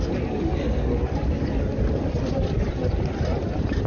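Wind buffeting the microphone as an irregular low rumble, with the faint murmur of a crowd standing around.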